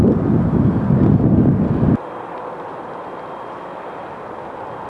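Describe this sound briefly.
Low rushing rumble of strong wind buffeting the microphone beside a grass fire.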